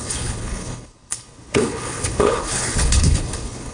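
Homemade PVC bow shot: a sharp snap of the string on release a little before halfway through, followed by a few fainter clicks and knocks.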